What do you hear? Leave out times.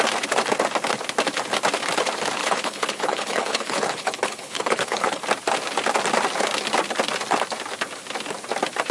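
Rain falling on a car's roof and windscreen, heard from inside the car: a dense, steady stream of drop hits with louder single drops scattered through it.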